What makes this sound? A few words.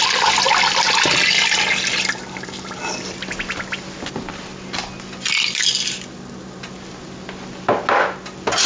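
pouring liquid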